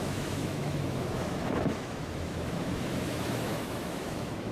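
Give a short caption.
Waves breaking and wind buffeting the microphone, under the low drone of boat engines running through the inlet.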